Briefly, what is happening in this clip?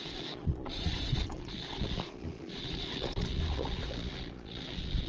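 Baitcasting reel being cranked in about five short bursts with brief pauses between them, its gears whirring.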